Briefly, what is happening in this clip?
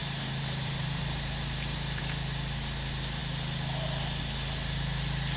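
Pressure washer running steadily with an even low hum while its wand sprays a rinse stream onto brick with a constant hiss.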